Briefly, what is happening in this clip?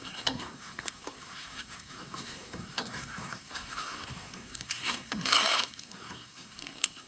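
Hand work on a skid steer's upper radiator hose: a screwdriver loosening the metal hose clamp and the rubber hose being worked off the radiator neck, giving irregular small clicks, taps and scrapes.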